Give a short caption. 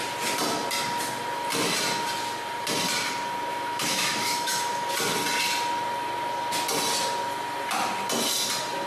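A hand slowly sloshing through freshly cut cheese curd and whey in a stainless steel vat, with soft splashes.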